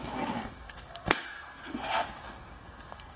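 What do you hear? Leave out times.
Mountain bike wheels knocking onto a small wooden plank ramp on a dirt trail: two sharp knocks.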